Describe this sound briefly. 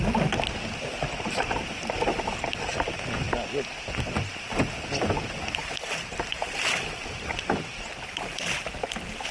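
Steady hiss of rain and river current with scattered sharp ticks.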